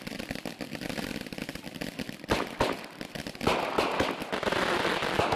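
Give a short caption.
Consumer fireworks: a multi-shot aerial cake firing a rapid run of shots that burst into crackling stars.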